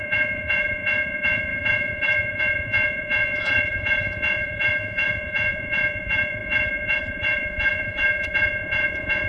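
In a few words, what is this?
crossing bell, train horn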